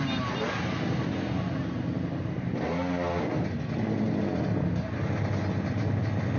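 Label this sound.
motorcycle engine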